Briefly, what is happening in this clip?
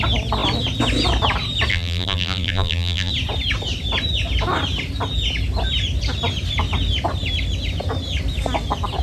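Flock of chickens with half-grown chicks peeping constantly.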